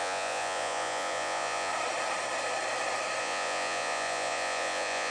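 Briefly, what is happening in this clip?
Handheld hair dryer running steadily at medium fan speed, a continuous airy whoosh of blown air.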